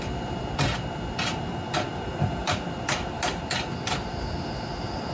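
About eight sharp clicks and light knocks at irregular intervals, bunched between a half and three and a half seconds in, from tools and bolt hardware being handled while an outrigger kit is assembled.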